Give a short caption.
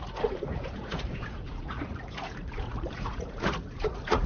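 Water splashing and trickling.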